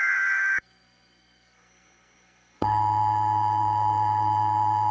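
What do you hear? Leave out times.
Emergency Alert System broadcast.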